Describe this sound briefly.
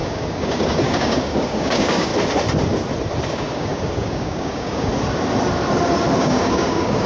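Mumbai suburban local electric train running at speed, heard from its open doorway: a steady rumble and rush of wheels on rails.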